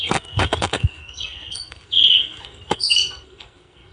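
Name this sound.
sparrow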